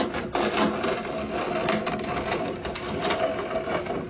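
Small hand chisel scraping thick old finish out of the carved molding of a rosewood piano case, a quick run of short, scratchy strokes.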